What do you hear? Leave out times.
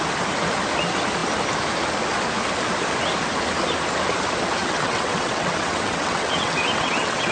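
Steady hiss, with faint light ticking now and then from spice seeds being stirred as they dry-roast in a nonstick pan.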